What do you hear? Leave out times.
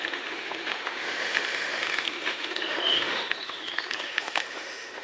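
Bicycle ridden over a loose gravel track.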